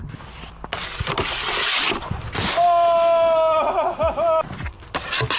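Snowboard sliding over packed snow on the run-in to a handrail, joined partway through by a long held shout that wavers at its end, then a few sharp knocks near the end as the board meets the rail.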